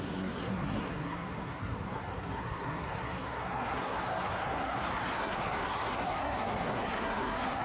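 Street traffic: a motor vehicle running close by, its noise building up over several seconds, then cutting off suddenly near the end.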